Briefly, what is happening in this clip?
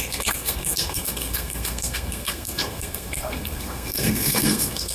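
A cat licking and biting into watermelon flesh, close up.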